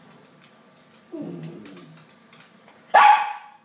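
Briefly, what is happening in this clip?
Small dog barking up at a Christmas stocking that holds its treats and squeaky toys: demanding barks.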